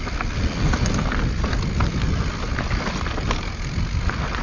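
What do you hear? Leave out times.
2021 Giant Reign Advanced Pro 29 mountain bike rolling over rock and dirt singletrack: a gusty rushing noise on the camera microphone over tyre crunch, with many short knocks and rattles as the bike drops over rock ledges.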